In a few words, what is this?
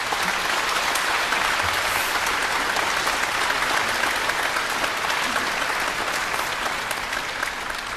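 audience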